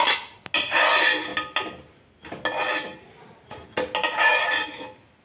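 A steel spatula scrapes and clinks against a non-stick tawa as cooked bhakri rounds are lifted off the griddle onto a tray, in four bursts, the longest about a second.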